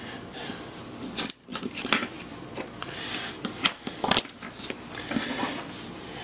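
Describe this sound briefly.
Alligator-clip leads being unclipped and LED boards lifted away by hand: a series of small metallic clicks and clinks with wire-handling rustle in between.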